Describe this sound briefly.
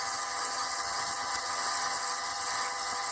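AC TIG welding arc on thin aluminum sheet.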